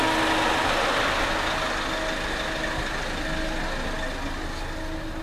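Minivan's engine idling close by: a steady hum with a steady tone running through it.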